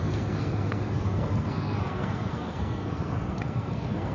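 Steady low rumble of city traffic with a few faint ticks.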